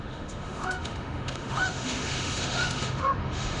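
Spinning reel being cranked to bring up a hooked crappie, a faint whir over a steady low hum and wind and water noise. Three short honks from distant birds sound over it.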